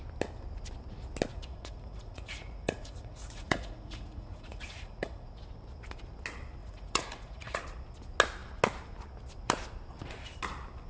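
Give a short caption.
Pickleball rally.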